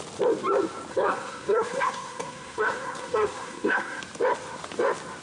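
A dog barking over and over in a steady run of short barks, about two a second.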